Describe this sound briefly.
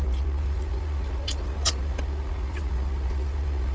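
Eating rice and curry by hand: scattered soft clicks and smacks from fingers working food on a steel plate and from chewing, at irregular intervals.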